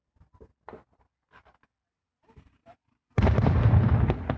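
A firework going off: a few faint pops early, then about three and a half seconds in a sudden loud boom that rumbles and fades away, with sharp cracks through the tail.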